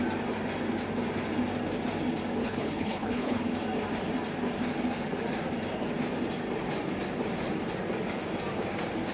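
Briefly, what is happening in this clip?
Solna 225 Plus sheet-fed offset printing press running: a loud, steady, rapid mechanical clatter over a constant hum.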